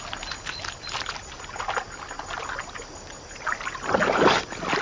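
Water trickling and lapping around giant otters in shallow water, dotted with short crackly crunches of an otter chewing a fish. A louder splash comes about four seconds in.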